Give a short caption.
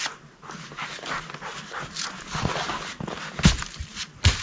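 Wood being chopped with an axe.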